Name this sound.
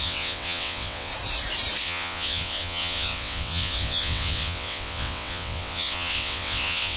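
parakeet flock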